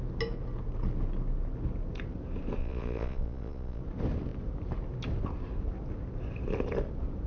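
Close-miked chewing of bakso meatballs, with sips of broth from a spoon and a few sharp clicks along the way.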